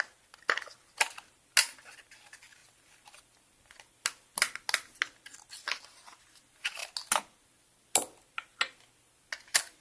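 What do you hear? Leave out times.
Small metal and glass parts of a vape mod and tank being handled.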